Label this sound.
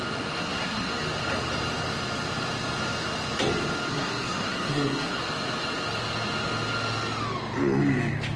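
motor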